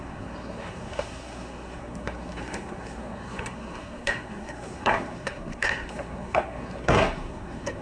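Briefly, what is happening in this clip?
Refrigerator's plastic toe panel being pulled off and handled.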